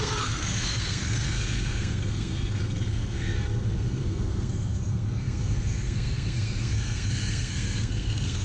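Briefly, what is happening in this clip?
ZD Racing 1/8 short course RC truck's brushless motor whining as it is driven, rising and falling in pitch several times as it speeds up and slows, over a steady low rumble.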